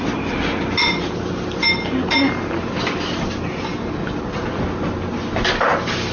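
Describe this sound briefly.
Metal kitchenware clinking.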